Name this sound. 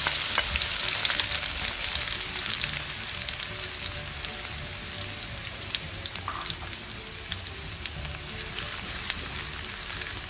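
frying food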